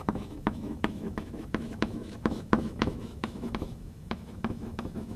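Chalk writing on a blackboard: faint, irregular taps and short scrapes as each letter stroke is made.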